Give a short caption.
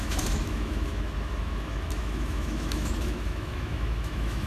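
Scania N250UD double-decker bus heard from the top deck on the move: a steady low rumble from its five-cylinder diesel engine and the road.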